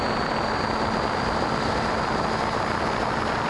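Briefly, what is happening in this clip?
Electric motor and pusher propeller of a Bixler v1 foam RC plane in flight, heard from its onboard camera over constant wind rush.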